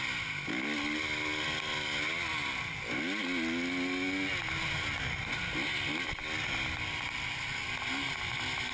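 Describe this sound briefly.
KTM motocross bike engine revving hard on a dirt track, the pitch climbing and dropping over and over as the rider works the throttle and shifts, under steady wind noise on the bike-mounted camera with occasional knocks from the track.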